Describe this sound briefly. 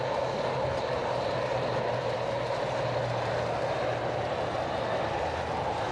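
Steady background noise of a large exhibition hall, with a low hum that shifts between two pitches.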